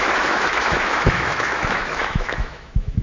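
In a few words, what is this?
applause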